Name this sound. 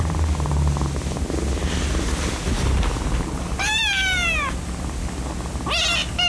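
kitten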